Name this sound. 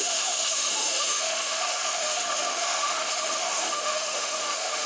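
running water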